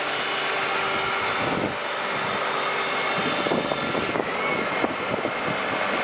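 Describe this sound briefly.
Case IH MX200 tractor's diesel engine running steadily, heard up close, with a steady whine over it and scattered light clicks.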